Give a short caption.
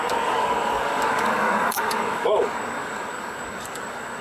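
Small metal clicks of pliers and a tool at a garden tractor's starter solenoid and battery terminals.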